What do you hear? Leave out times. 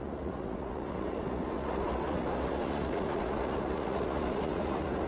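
Subway train approaching on the tracks.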